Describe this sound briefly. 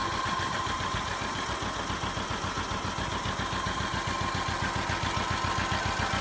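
John Deere 520 tractor's two-cylinder engine running steadily at low speed, an even, rapid chain of firing pulses.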